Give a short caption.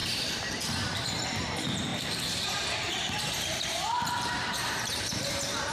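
Indoor basketball game sounds in a reverberant gym: players and spectators talking and calling out, with a basketball bouncing on the hardwood court.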